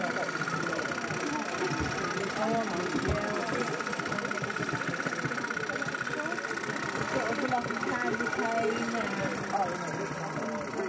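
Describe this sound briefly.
Toy live-steam engines and their belt-driven workshop models running steadily, a fast continuous mechanical clatter, with people talking around them.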